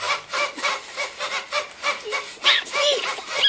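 A man making a rapid run of short, high, squeaky vocal noises, about three a second, a few of them gliding up in pitch, like an animal panting or whimpering.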